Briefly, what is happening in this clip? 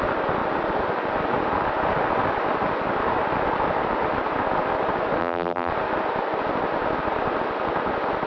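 Steady wind rush on an onboard action camera's microphone aboard a Volantex Ranger 757-3 RC plane in flight, with the constant hum of its electric motor and propeller underneath.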